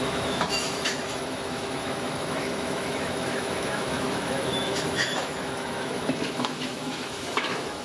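Chopped onion and green chilli frying in hot oil in a large aluminium kadhai: a steady sizzling hiss, with a few sharp clicks as a perforated steel ladle scrapes and knocks against the pan.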